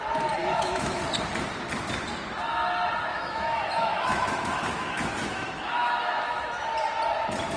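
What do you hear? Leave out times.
Indoor ultimate frisbee game: players' footfalls and thuds on a wooden sports-hall floor, with players' shouts repeating throughout, all echoing in the large hall.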